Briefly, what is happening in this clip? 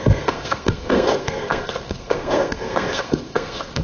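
Hands coming down on a yoga mat during plank shoulder taps.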